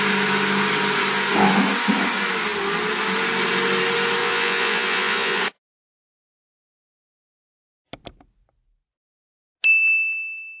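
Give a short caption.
Electric drill running steadily as it bores through a plastic plant pot.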